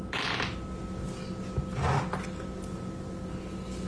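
Two short breath noises close to a phone's microphone, the first loud and sharp about a third of a second in, the second fainter about two seconds in, over a faint steady electrical hum.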